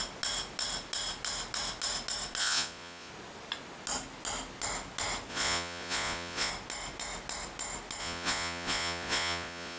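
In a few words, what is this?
hammer and punch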